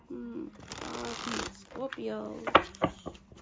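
A deck of tarot cards being shuffled by hand: a brief rush of riffling about a second in and several sharp taps of the cards near the end, with a voice murmuring in the background.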